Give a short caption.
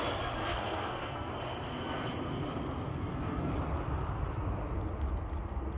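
Boeing 767's jet engines at go-around thrust.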